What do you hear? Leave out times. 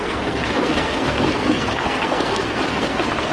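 Mountain creek rushing over a rocky cascade, a steady hiss of water.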